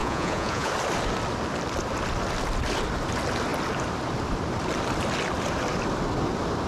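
Storm wind gusting across the microphone over breaking surf: a steady, heavy rushing noise with a few faint clicks.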